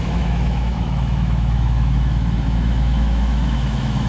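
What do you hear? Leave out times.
Class 222 Meridian diesel multiple unit passing close by, its underfloor Cummins diesel engines running with a steady low drone and a rumble of wheels on the rails.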